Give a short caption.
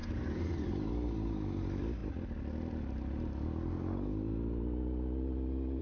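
Kawasaki Z750's inline-four through an SC-Project exhaust idling steadily.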